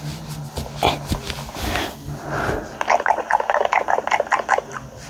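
Close-miked ASMR sounds from a fursuit wearer at a microphone, played back through a small handheld console's speaker: scattered clicks, then a fast run of crisp crackling clicks a little past halfway that lasts nearly two seconds.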